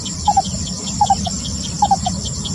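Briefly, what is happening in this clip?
Lesser coucal singing.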